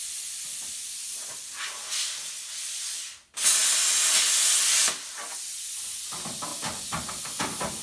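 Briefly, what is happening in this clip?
Plasma cutter cutting through the steel of a car frame's X-crossmember: three long stretches of loud, steady hissing, with a quieter hiss between cuts.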